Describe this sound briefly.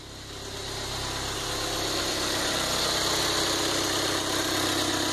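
A Chevrolet Corsa's engine with Multec EFI single-point throttle-body injection idling steadily, the injection system working normally.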